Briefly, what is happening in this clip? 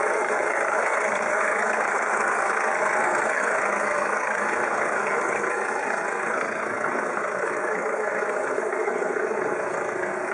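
Manitou MI30D 3-tonne diesel forklift's engine idling steadily, heard close with the engine cover open.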